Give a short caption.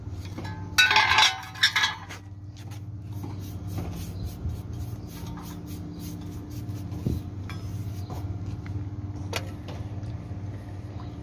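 A paintbrush scrubbing paint onto welded steel, the bristles rubbing and scraping against the metal in quick strokes.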